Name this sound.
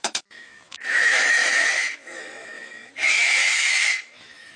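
drumsticks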